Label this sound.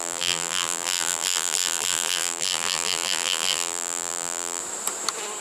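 bee smoker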